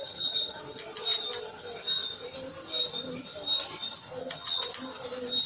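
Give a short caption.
Cricket singing a continuous, high, rapidly pulsed trill.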